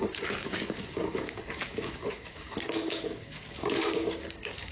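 A litter of puppies eating rice from a steel pan, with repeated sharp knocks and scrapes of the pan and paws, and short puppy noises as they jostle for the food, densest about four seconds in.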